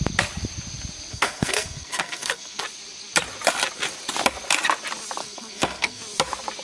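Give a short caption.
Machete blade chopping into green bamboo culms.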